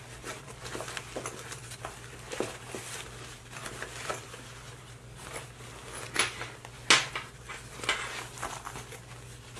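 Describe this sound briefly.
A fabric bag with foam interfacing and a zipper being handled and turned right side out. It gives soft rustling and crinkling, with scattered light clicks.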